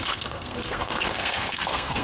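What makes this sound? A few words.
mud squelching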